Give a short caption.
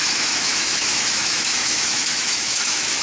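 Tractor-driven NJT thresher running steadily while threshing soybeans, with a continuous hiss of cleaned beans pouring down its outlet chute over the tractor engine's steady drone.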